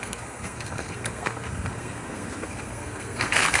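Low, steady outdoor background noise, then a brief crinkle of a paper takeout bag being set down on a concrete driveway near the end.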